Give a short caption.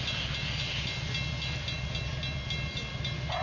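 The tail end of a passenger train rolling past and away down the track.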